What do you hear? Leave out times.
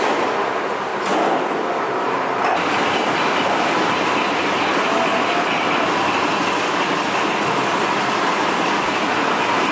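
Steady mechanical noise of a rubber sheeting mill, the geared rollers that press coagulated latex into sheets, running in a tiled processing shed.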